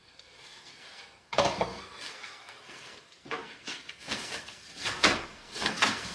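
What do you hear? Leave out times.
Hard plastic Milwaukee Packout toolboxes being handled: a run of separate clacks and knocks as lids and latches are opened and shut.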